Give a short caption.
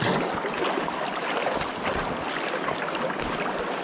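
River water rushing steadily past.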